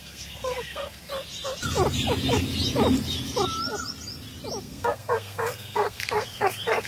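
Grey francolin at the nest giving a run of short, downward-sliding clucks that come faster toward the end, about four a second. A low hum sits under the calls in the middle.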